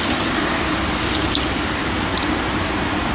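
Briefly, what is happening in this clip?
Metal tags on a dog's collar jingling in short clinks, off and on, as the dog walks and sniffs about in snow.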